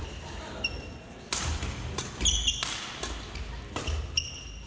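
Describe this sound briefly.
Badminton rally on a sprung wooden gym floor: several sharp racket strikes on the shuttlecock, court shoes squeaking, and footsteps thudding as the players lunge and move.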